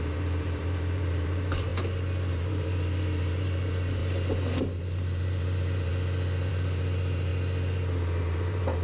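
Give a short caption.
New Holland T6030 tractor's diesel engine running steadily under load while driving a rock picker's PTO rakes, with a few sharp knocks in the later part.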